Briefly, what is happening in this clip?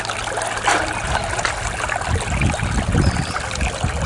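Shallow stream of running water trickling over stones, a steady rush throughout.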